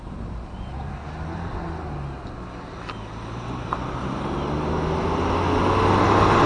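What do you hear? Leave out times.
A Ford Transit van approaching along the road, its engine and tyre noise growing steadily louder.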